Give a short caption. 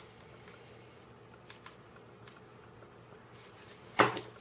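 Hand screwdriver driving a small screw into a 3D-printed plastic puzzle piece: faint, irregular little clicks and scrapes as the screw is turned.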